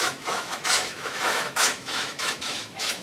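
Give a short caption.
Scissors cutting through brown construction paper.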